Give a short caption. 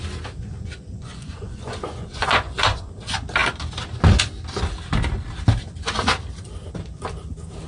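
Hands handling a plastic RV roof vent fan housing and the camera: irregular clicks, knocks and rubbing, several sharp knocks louder than the rest, over a low steady hum.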